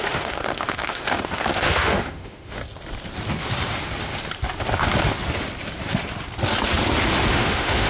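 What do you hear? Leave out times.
Irregular rustling, scraping and bumping as paper and plastic feed bags are handled and shifted, mixed with handling noise from the moving phone. Several louder knocks come through it.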